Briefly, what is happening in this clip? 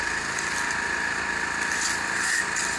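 A small engine or motor running steadily on a building site.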